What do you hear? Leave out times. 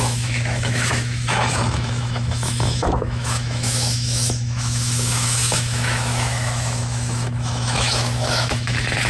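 Paper pages of a book being handled, rubbed and scraped: continuous crisp rustling broken by many sharp crackles and taps.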